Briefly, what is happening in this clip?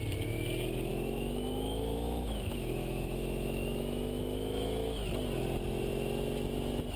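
Honda ST1300's V4 engine through Staintune mufflers, heard from the moving bike.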